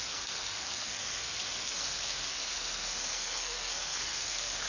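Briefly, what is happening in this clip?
Heavy rain falling steadily on paving, grass and trees.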